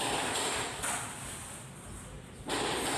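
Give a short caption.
A series of short knocks and scrapes, about eight in three bunches, each fading quickly, from work on Styrofoam boards.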